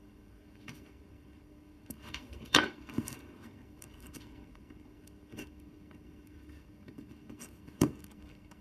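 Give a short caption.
Sparse sharp clicks and snips of a small hand tool working wire at the metal lugs of a guitar's three-way blade switch.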